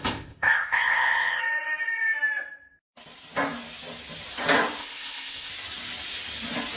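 A rooster beating its wings in quick strokes, then crowing once, one long call lasting about two seconds. After a short break, a steady hiss with a few louder knocks.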